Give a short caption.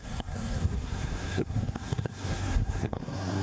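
Rushing river water and wind buffeting the microphone as an inflatable raft runs downstream through rapids.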